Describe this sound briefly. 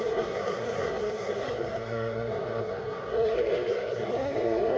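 Electric scroll saw running steadily with a constant motor hum while its blade cuts 5 mm plywood.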